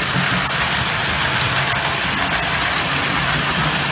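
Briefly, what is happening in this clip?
OO gauge model trains running: a steady electric motor hum with wheels rolling along the track and a few light clicks.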